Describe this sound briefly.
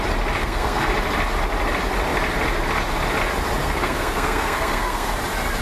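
Big Thunder Mountain Railroad mine-train roller coaster rolling along its track, heard from on board: a steady rumble and rattle of the cars and wheels.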